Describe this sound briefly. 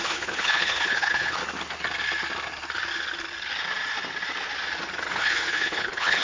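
Remote-controlled combat-robot test chassis driving and turning on rough asphalt.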